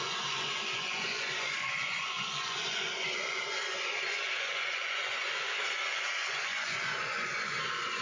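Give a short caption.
Handheld hair dryer blowing steadily, a constant rushing hiss of air that shifts slightly in tone as it is moved around the hair.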